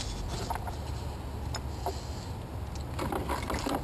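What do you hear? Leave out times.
A few faint clicks.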